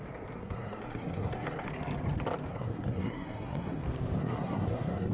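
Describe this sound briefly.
1/5-scale electric RC car with a brushless motor driving on gravel.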